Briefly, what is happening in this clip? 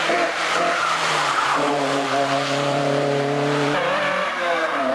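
A competition car's engine revving hard under full throttle up a climb. The note holds high.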